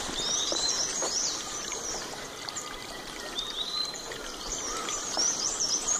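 Small forest birds chirping with quick, high notes that rise and fall, calling again and again over a faint steady hiss, with a few short soft knocks.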